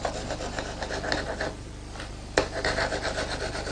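Small plastic ruler scraping across fine sifted peat in a seed tray, a run of faint rubbing strokes levelling the surface without packing it. The strokes pause briefly near the middle, and there is one short click about two and a half seconds in.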